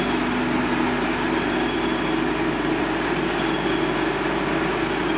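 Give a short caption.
A 100 L vacuum emulsifying homogenizing mixer running: its motors and pumps give a steady mechanical hum with a faint high whine.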